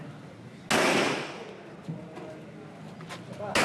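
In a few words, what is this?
pistol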